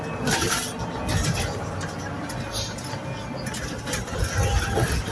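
Solaris Urbino 12 city bus under way, heard on board: its DAF PR183 9.2-litre diesel engine running as a steady low rumble, with scattered short knocks and rattles.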